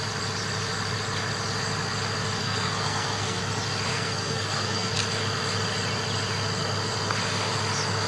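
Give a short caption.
Steady low hum, engine-like and unchanging.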